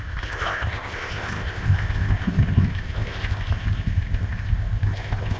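Wind buffeting the microphone, a steady uneven low rumble, over the faint wash of water lapping around the wading angler.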